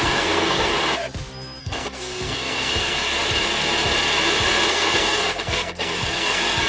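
Handheld electric drill boring a 10 mm hole through a wide metal nut, the motor running steadily as the bit cuts into the metal. It pauses for about a second about a second in, starts again, and stops just before the end.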